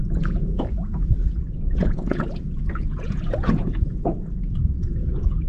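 Small waves lapping and sloshing against the side of a small boat at sea, with scattered small splashes over a low steady rumble.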